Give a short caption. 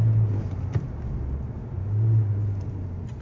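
Honda Civic 1.8 i-VTEC four-cylinder engine and road noise heard inside the cabin as the car slows from high speed.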